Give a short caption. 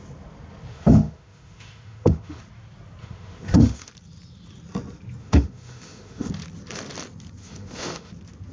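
Helko Werk Tasmanian axe chopping into a felled log, bucking it through a V-notch.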